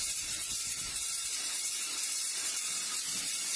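Steady, even hiss of background noise, with no distinct machine rhythm or knocks.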